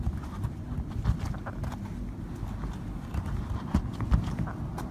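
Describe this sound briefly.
Crochet hook working thick jumbo cord: irregular small clicks and rustles as the hook catches the cord and pulls it through the stitches, over a low rumble of the hands handling the work.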